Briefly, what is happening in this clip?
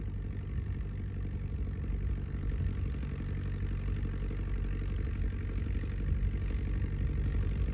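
IHC 844 AS tractor's diesel engine running steadily as it pulls a meadow roller, growing louder as it approaches.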